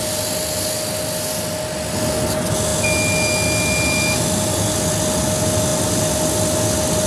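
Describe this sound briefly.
9060 laser cutting machine running while cutting rice straws.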